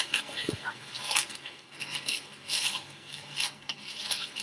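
Packaging on a small item being worked open by hand: an irregular run of short, crisp rustles and snaps.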